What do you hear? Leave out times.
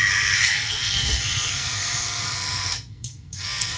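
Cordless electric hair trimmer buzzing steadily as it trims beard and head hair, with a few light ticks of the blade against the skin.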